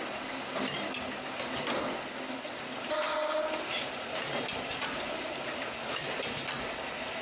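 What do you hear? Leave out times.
LAB8501 can labelling machine running: a steady mechanical hum with frequent, irregular clinks and clicks as aluminium cans knock together and against the guide rails on the rotary tables and conveyor.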